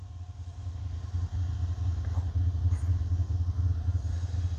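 Low, steady engine rumble of a motor vehicle passing close by, growing gradually louder.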